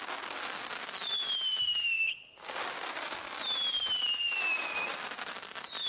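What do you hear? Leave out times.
Fireworks going off in quick succession.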